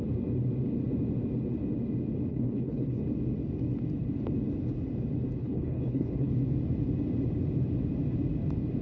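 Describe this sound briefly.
Jet airliner cabin noise in the air after takeoff: a steady low rush of engine and airflow noise with a faint steady high whine, heard from a window seat inside the cabin.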